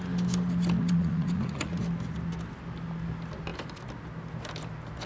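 Light clicks and rattles of hard plastic grille parts being handled and fitted by hand, with a low steady hum through the first half that fades out.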